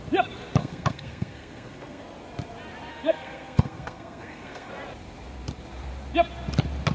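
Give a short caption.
A football being struck again and again during a goalkeeper reaction drill: sharp thuds of boots kicking the ball, the ball hitting gloves and bouncing on turf, coming at irregular intervals.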